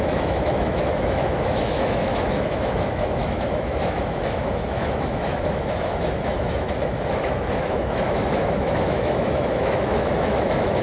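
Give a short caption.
New York City subway 6 local train of R62A cars running on the Pelham Line. The wheels and motors make a steady loud rumble with clickety-clack over the rail joints.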